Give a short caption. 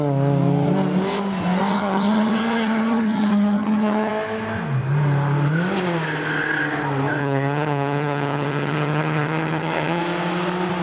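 Rally car engines at full throttle, rising and falling in pitch again and again as the cars rev through the gears and lift off for the bends.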